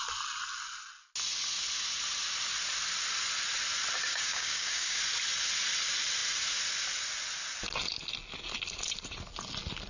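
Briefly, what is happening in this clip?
Eno fruit salt poured into a beaker of liquid and fizzing with a steady hiss.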